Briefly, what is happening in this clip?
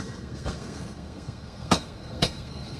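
A Class 155 Super Sprinter diesel multiple unit arriving slowly, the low hum of its Cummins diesel engines growing louder as it comes closer.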